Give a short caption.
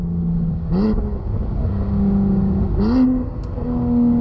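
BMW M4 F82 fitted with an equal-length Active Autowerke exhaust: its twin-turbo straight-six pulls hard through the gears. The exhaust note climbs in pitch and drops sharply at each upshift.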